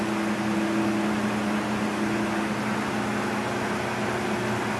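Acra/Leader 17-inch-swing engine lathe running, with its carriage on power feed: a steady hum.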